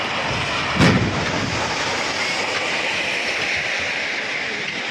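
An under-construction concrete cable-stayed bridge collapsing into a river: a continuous heavy rumble, with one loud crash about a second in as a section comes down, then rumbling on.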